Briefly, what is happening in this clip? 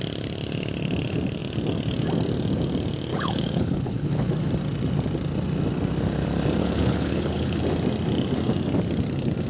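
Riding on a moving motorcycle: a steady rush of wind on the microphone with the motorcycle's engine running underneath.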